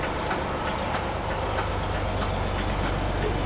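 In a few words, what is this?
bus engine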